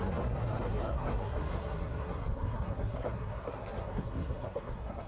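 Passenger train running on the rails: steady wheel and track noise with scattered knocks. It grows steadily quieter in the second half.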